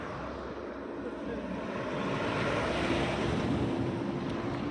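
Two cars driving past one after the other on an asphalt road, the rush of tyres and engines swelling as each goes by, loudest about halfway through, with a steady engine hum underneath.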